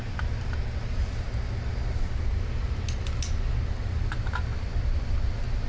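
A few faint, light clicks of metal tweezers and small brass lock pins against a plastic pin tray as the pins are removed from the cylinder and laid out, over a steady low hum.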